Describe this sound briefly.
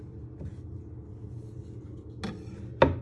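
Chopped parsley being scraped and gathered together by hand on a wooden chopping board.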